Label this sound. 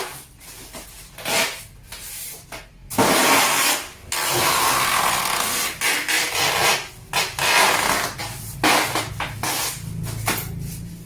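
rubbing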